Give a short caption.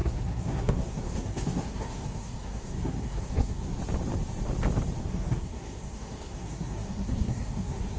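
Passenger train running along the track, heard from inside a moving coach.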